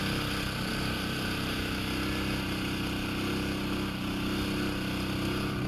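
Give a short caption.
Small engine running steadily, the generator powering an electrofishing rig.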